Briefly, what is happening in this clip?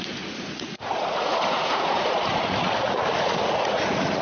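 Sea waves washing and surging against a rocky shore, a continuous rushing that rises and falls.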